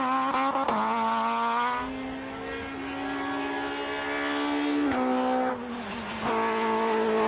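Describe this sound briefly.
Small four-cylinder rally cars run flat out one after another, engines revving hard. The pitch climbs and drops sharply through gear changes and lifts off the throttle, with sudden jumps where one car gives way to the next.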